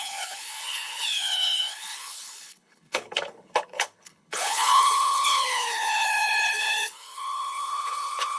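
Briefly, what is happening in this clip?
Electric power tool whining at high speed, its pitch sagging as it bites into the wood and recovering as it frees up, again and again.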